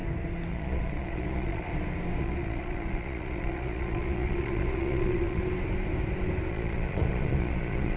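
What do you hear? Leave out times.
Seibu 2000 series electric train accelerating: its traction motors and gears whine in several tones that slowly rise in pitch over the steady rumble of the wheels on the rails, growing gradually louder.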